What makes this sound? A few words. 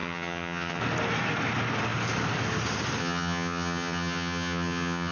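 ambient noise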